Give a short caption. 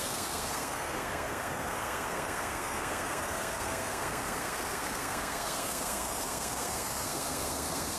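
Plaza fountain's row of water jets splashing down into its pool.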